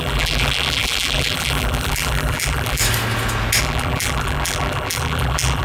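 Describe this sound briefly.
Hot air rework station blowing steadily over a Samsung A-series motherboard's LCD flex connector, with a low steady hum, while metal tweezers tick and click irregularly against the board and connector.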